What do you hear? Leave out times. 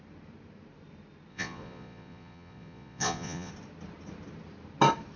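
Sharp metallic clinks of a steel saucepan and tea strainer knocking against a mug as green tea is strained.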